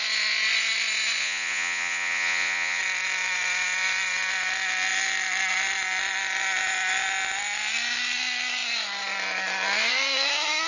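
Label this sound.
nitro RC engine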